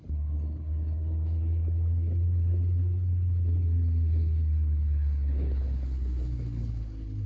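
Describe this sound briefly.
Acura Integra's engine and exhaust as the car drives along the street, revving up and down loudly in two long stretches with a lull in between.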